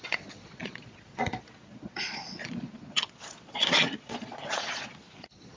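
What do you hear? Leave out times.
Repeated ringing, metallic strikes like a hammer hitting metal. A few scattered knocks and clinks come first.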